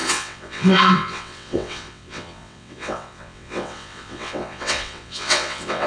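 Water being gulped from a plastic bottle, with soft clicks and crinkles of the bottle and swallowing sounds. A brief voice sound comes about a second in.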